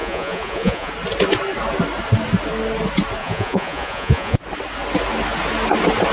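Chef's knife cutting zucchini on a plastic cutting board: a few scattered soft taps, then a quick run of about ten knife strokes on the board near the end.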